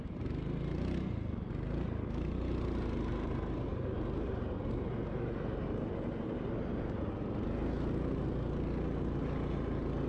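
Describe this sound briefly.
Small petrol engine of a motorized snowboard running continuously under way, its pitch shifting now and then with the throttle.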